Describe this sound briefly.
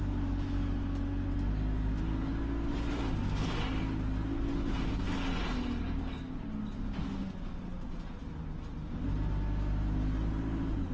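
Interior sound of an Alexander Dennis Enviro200 single-deck diesel bus.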